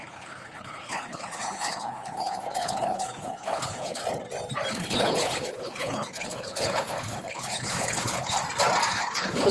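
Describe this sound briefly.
Mahindra 265 DI tractor's three-cylinder diesel engine running as it drives its trolley over rough dirt, with irregular knocking and rattling, mixed with a JCB 3DX backhoe loader's diesel engine.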